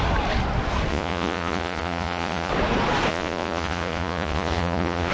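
Small sea waves washing in shallow water at the shoreline, a steady wash that swells briefly about three and a half seconds in, with wind buffeting the microphone.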